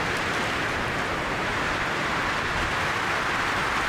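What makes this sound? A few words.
creek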